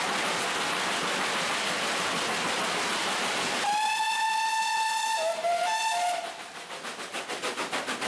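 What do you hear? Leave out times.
Steam train running, a steady rushing noise.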